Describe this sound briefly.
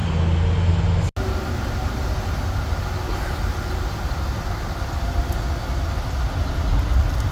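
A vehicle engine idling: a steady low rumble.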